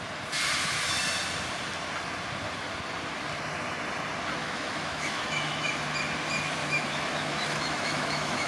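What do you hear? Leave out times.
WAP-4 electric locomotive hauling a passenger express as it pulls away from a station.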